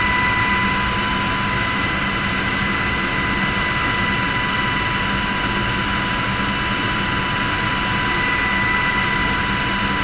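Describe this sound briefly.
Helicopter in steady flight, heard from inside the cockpit: an unchanging engine whine with a steady high tone over a broad rumble.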